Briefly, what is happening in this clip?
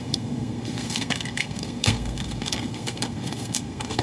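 Football trading cards handled one by one: faint, scattered sharp clicks and short rustles of card stock as the cards are slid and flipped through a stack, over a low steady hum.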